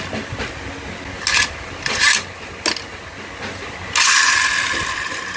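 Hard plastic clicks and knocks as a Beyblade X winder launcher and its cord are handled and fitted together. About three and a half seconds in comes a louder, hissing hit with a ringing tone that fades over a second or so.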